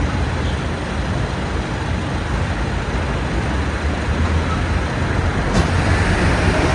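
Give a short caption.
City road traffic at an intersection: a steady hiss and rumble of car and bus engines and tyres.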